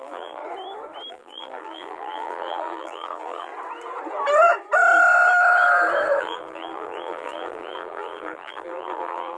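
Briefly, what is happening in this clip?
A mixed flock of backyard chickens, Black Australorp hens among them, clucking continuously.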